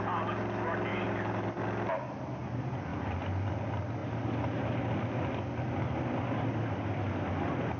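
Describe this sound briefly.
Supercharged engine of a modified 4x4 pulling truck.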